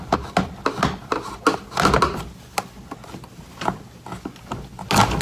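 A flat screwdriver prying at the plastic barbed drain-hose fitting of a Fisher & Paykel DD603 dish-drawer dishwasher, giving irregular sharp plastic clicks and knocks as the O-ring-sealed fitting resists. Near the end there is a louder, rushing burst as the fitting comes free and the trapped water starts to dump out.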